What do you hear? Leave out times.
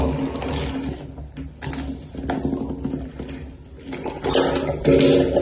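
High-volume saline nasal rinse: a soft plastic squeeze bottle pushing salt water up one nostril while it runs out of the other. It comes in several short bursts.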